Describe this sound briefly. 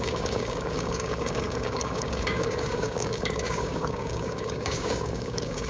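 Coconut milk simmering and bubbling in a stainless steel pot with glutinous rice balls (bilo-bilo), over a steady low hum.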